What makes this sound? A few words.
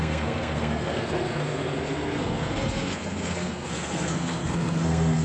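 airplane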